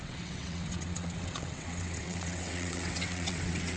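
Roadside noise with a steady low hum and scattered light clicks, slowly getting louder as a line of racing bicycles comes up and passes.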